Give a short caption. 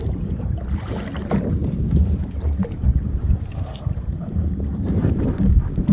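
Wind buffeting the microphone over open sea, with water sloshing against a plastic fishing kayak's hull and a few sharp knocks from gear aboard. The noise gusts up and down.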